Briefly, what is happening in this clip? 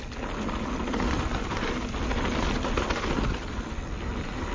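Wind rumbling on the microphone and tyres rolling over a dirt trail during a mountain bike descent. The noise is steady.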